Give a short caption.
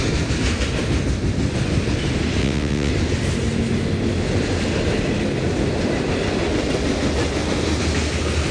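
A freight train's tank cars and boxcars rolling past on steel wheels: a loud, steady rumble dotted with rapid clicks and clanks from the wheels on the rails.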